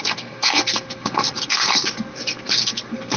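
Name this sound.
foil wrapper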